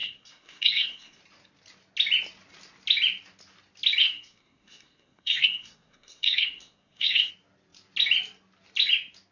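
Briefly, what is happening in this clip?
Prinia (ciblek) singing in full voice.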